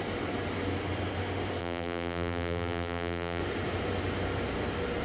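Steady hum and whoosh of a PC's cooling, its fans and water-cooling pump running without change while the RTX 3080 Ti graphics card is under full stress-test load. A low hum sits under an even hiss.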